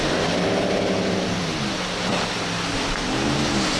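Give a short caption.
Cigarette speedboat's engines running hard through rough inlet water, their note rising and falling several times as the throttle is worked, over a steady rush of water and spray.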